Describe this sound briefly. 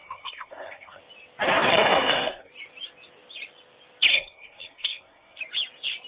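Birds chirping and calling in short, scattered notes, with sharp clicks here and there and a faint steady hum.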